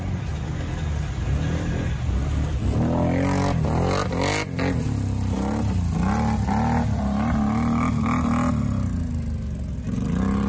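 ATV engine revving hard as its mud tyres spin through water and mud. The pitch climbs from about two and a half seconds in, then rises and falls several times in quick blips before settling into a steady run near the end.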